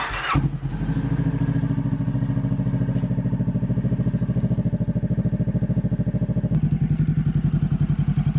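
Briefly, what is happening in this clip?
Honda CB500F's parallel-twin engine starting.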